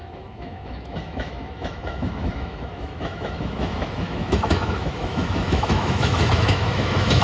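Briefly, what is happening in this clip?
Rapid Marine Liner electric train, a JR West 223-5000 series set with a JR Shikoku 5000 series double-deck car, approaching and passing close by. Its wheels clack rhythmically over the rail joints.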